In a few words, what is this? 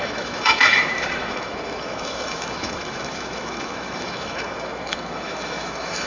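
frying food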